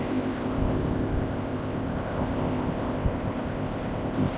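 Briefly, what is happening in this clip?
Waves on a rough, windy sea, with wind buffeting the microphone in a low, rumbling noise that swells and eases.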